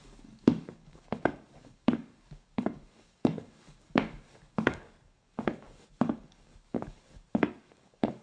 Sound effects > Human sounds and actions
footsteps, walking, hardwood01
footsteps, hardwood, walk, foley, walking